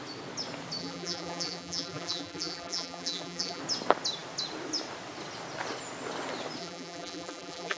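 A small songbird singing a run of about fourteen quick, evenly repeated high notes, roughly three a second, that stops a little after the middle. Faint outdoor background hiss with a few sharp ticks.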